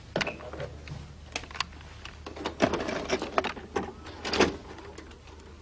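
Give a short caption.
Clicks, taps and light knocks of hands handling a video deck and its clear plastic cover.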